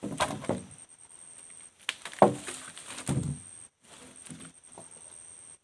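A long bark-edged offcut of mapala wood dragged and dropped onto freshly sawn planks: two bouts of wooden scraping and knocking, with the loudest thud about two seconds in.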